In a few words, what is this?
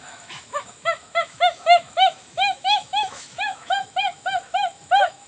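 laughter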